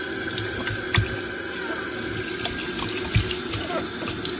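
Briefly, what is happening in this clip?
Tap water running steadily from a faucet into a utility sink, splashing onto a capuchin monkey sitting under the stream.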